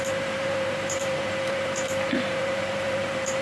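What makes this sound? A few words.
room tone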